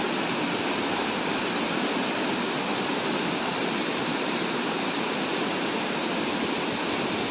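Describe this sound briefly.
Waterfall and rocky creek rushing loudly and steadily: white water pouring over rock into a pool and running fast between boulders.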